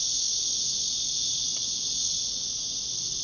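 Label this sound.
frying pan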